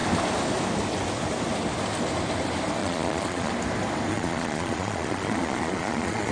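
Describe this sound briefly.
Steady noise of water flowing along an open earthen channel, even and unbroken throughout.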